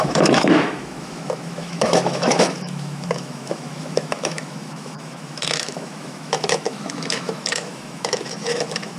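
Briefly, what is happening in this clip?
Metal computer parts and hand tools clinking and clattering on a workbench in scattered, irregular bursts as a desktop computer is taken apart and its motherboard lifted out of the steel case.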